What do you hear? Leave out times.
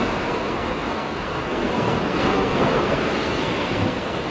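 Small waves breaking and washing up a sandy beach, the surf swelling and easing as each wave comes in, with wind rumbling on the microphone.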